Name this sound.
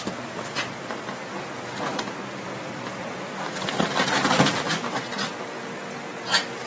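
dog paws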